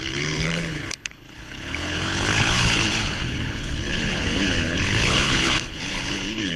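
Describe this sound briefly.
KTM quad's single-cylinder four-stroke engine revving hard under riding, its pitch climbing and falling again and again through throttle and gear changes.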